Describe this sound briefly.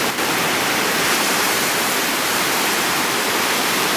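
Sea surf breaking and washing up a sandy beach: a steady rushing of water with no let-up.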